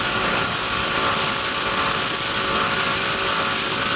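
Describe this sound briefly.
Race boat's engine running steadily at speed under way, with a constant rush of wind and water over the hull.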